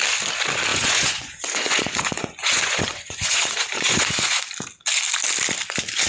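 Footsteps crunching through dry fallen leaves and twigs, about one step a second, each step a crisp crackling crunch.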